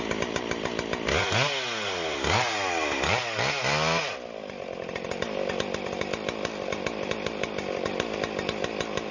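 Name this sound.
chainsaw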